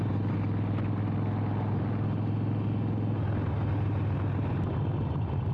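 Harley-Davidson Sportster 48's 1200 cc air-cooled V-twin engine running under way on the road, a steady low throb whose note changes and grows choppier about three and a half seconds in.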